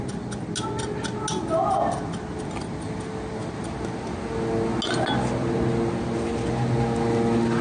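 A few sharp clinks of hard objects knocking together, the loudest a pair about five seconds in.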